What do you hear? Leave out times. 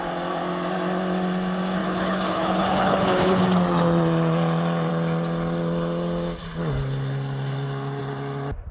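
Rally cars driving flat out on a gravel stage, engines at high revs, the pitch stepping down and climbing again through gear changes.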